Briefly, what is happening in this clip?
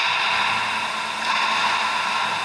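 Ice hockey play in an echoing indoor rink.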